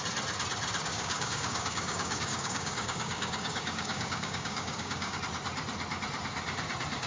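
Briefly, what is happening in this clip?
Gurdial 651 self-propelled combine harvester running under load while cutting and threshing soybeans: its diesel engine and threshing machinery make a steady mechanical noise.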